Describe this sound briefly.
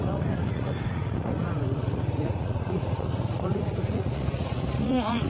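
Small motorcycle engine running steadily at cruising speed, with wind rushing over the microphone.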